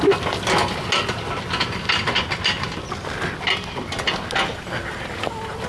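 Metal two-wheeled hand truck rattling and clacking with irregular knocks as it is wheeled over grass, loaded with a large plastic water jug.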